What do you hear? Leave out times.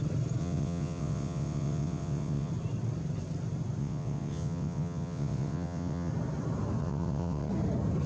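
A steady low mechanical hum with a constant rush of noise over it, like an engine running; it stays at much the same level and pitch throughout.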